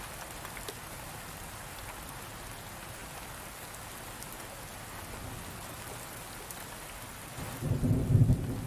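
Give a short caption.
Heavy rain falling on a window pane, a steady even hiss.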